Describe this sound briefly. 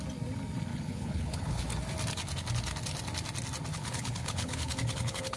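Soup bubbling in a cast-iron wok over the heat.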